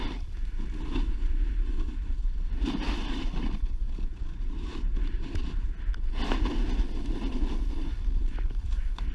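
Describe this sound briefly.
Wind buffeting a GoPro action camera's microphone as a snowboard runs downhill, with the board's edge scraping over packed snow in repeated, uneven surges.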